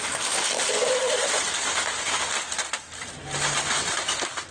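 An Epson printer's plastic casing cracking and crunching under the tyre of a Chevrolet Silverado 2500 HD pickup: a dense run of snaps and crackles over the first three seconds, then a few more cracks near the end.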